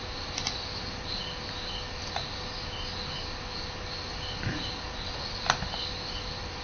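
Background chirping of crickets, an evenly repeating high pitch, with three sharp clicks, the first about half a second in and the last near five and a half seconds in.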